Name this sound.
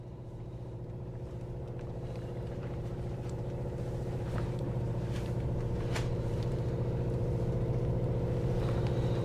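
motor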